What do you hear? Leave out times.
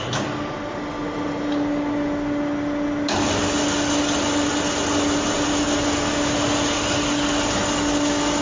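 FE 332 CNC horizontal band saw running under power with a steady hum.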